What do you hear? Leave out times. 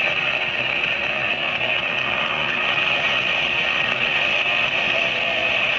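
Steady static hiss from an Electra radio-recorder's speaker, the sound of the radio tuned between stations.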